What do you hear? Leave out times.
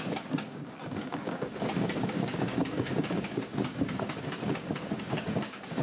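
Cardboard box and styrofoam packing scraping, rubbing and crackling as a computer case stuck tight inside is tugged and worked by hand.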